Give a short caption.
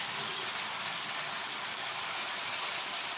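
Cabbage and potatoes in spiced oil sizzling steadily in a hot wok, an even frying hiss.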